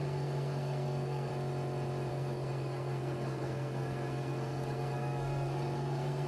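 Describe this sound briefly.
Yamaha MT-10's crossplane inline-four engine running on the move under steady throttle.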